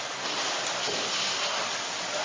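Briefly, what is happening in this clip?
Two air-resistance rowing machines being rowed hard, their fan flywheels making a steady whooshing hiss.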